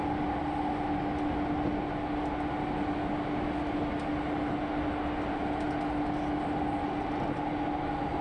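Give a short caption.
Cabin noise of a commuter electric train running at a steady speed: a continuous rumble from the wheels and running gear with a steady hum underneath.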